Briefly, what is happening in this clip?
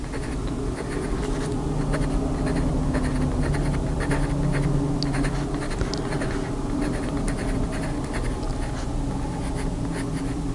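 Coloured pencil scratching on paper in many short, repeated shading strokes.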